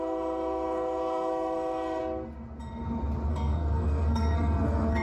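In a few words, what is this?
train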